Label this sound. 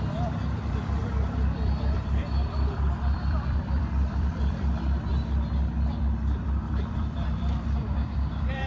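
engine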